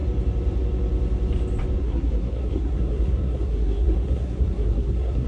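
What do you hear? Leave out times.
Inside a CAF Class 196 Civity diesel multiple unit under way: a steady, deep running rumble from the diesel engine and wheels on the track.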